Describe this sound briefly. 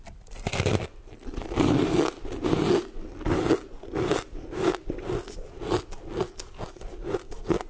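Close-up crunching and chewing of frozen sweet-ice chunks coated in green powder.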